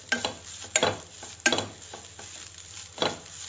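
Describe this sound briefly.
Wooden spatula stirring grated coconut frying in ghee in a pan: a string of irregular scrapes and knocks of the spatula against the pan over a steady sizzle.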